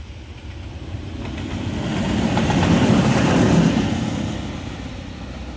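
Newag E6ACT Dragon locomotive running light, with no train, passing close by on snowy track: the rumble and rail noise swell to a peak about two and a half to three and a half seconds in, then fade as it moves away.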